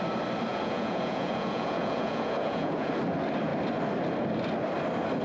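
London Underground 1992 Tube Stock train heard from inside, running between stations: a steady, loud rumble of wheels on track with a faint steady whine over it.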